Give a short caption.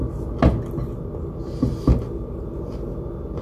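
Raw broccoli being snapped apart and chewed: a few scattered sharp crunches.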